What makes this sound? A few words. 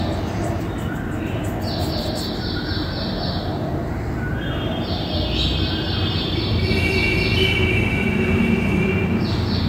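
bird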